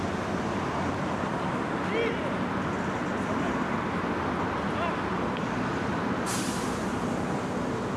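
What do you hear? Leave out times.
Outdoor game ambience from a futsal pitch.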